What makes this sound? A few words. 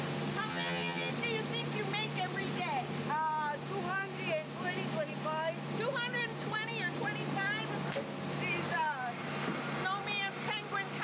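molding machine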